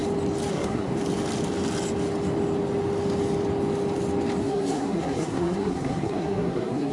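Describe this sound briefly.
Airbus A319-111 cabin noise on approach with flaps extended: the CFM56 engines and the airflow over the airframe make a steady rush with a constant droning tone.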